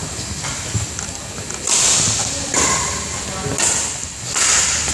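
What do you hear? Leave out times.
Badminton racket swung hard through the air during shadow footwork.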